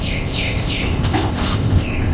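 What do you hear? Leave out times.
Small birds chirping in short repeated trills, with the crinkly rustle of a plastic-strip cat toy being dragged and batted across a concrete floor, over a steady low hum.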